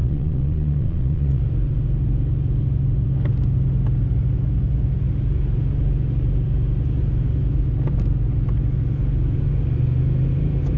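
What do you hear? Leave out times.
A car driving at steady speed on a wet road, heard from inside the cabin: a steady low engine hum with tyre and road noise, and a few faint clicks scattered through.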